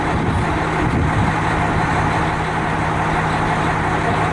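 Diesel engine of a Mount Washington Cog Railway locomotive running steadily, with a steady low hum under an even noisy rumble.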